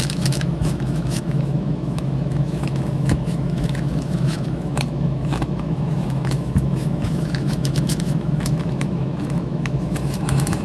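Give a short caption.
Hands handling baseball trading cards and their packaging on a table: scattered light clicks, taps and rustles.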